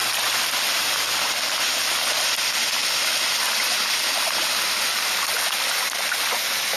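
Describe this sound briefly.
Light rain falling on the river and on the boat: a steady soft hiss with faint scattered ticks of drops.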